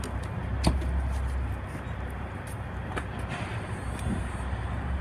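Outdoor street ambience: a steady low rumble of traffic, with a few light clicks about a second in and again about three seconds in.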